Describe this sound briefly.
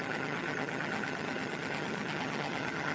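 Massey Ferguson 135 tractor engine idling steadily.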